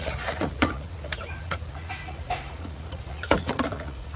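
Scattered clicks and light knocks of a rice cooker being handled as its hinged lid is opened and the inside reached into. Under them runs a steady low machinery hum.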